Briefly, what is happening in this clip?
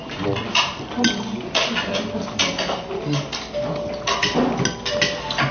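Eating utensils clinking against plates and bowls at a meal, many sharp irregular clinks.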